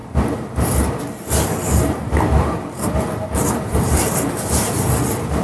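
Knife slicing a crisp pear into small pieces held in the hand: a run of irregular, short crisp cutting and scraping sounds.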